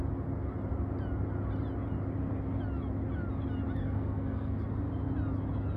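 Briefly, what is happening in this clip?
A steady low machine hum with a couple of steady tones in it, over which birds chirp in short, scattered calls.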